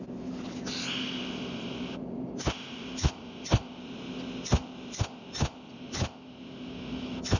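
Cold welding machine firing its tungsten torch in single spot pulses: about nine sharp snaps, irregularly half a second to a second apart, over a steady low electrical hum. A brief hiss comes about half a second in.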